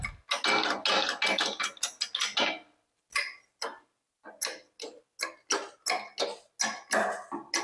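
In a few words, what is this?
press brake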